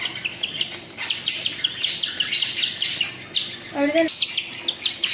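Lutino cockatiel giving quick, repeated high chirps while being hand-fed formula from a syringe: the feeding calls of a hand-fed bird.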